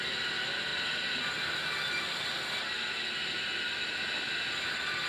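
Large vertical band saw sawing through a log. It makes a steady, loud, high noise with no break.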